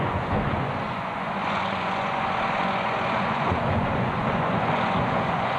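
Steady vehicle engine noise running throughout.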